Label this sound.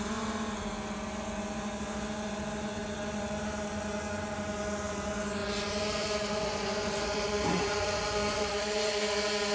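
drone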